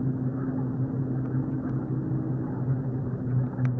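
A steady low hum holding one pitch, over an even rushing noise, with a faint click near the end.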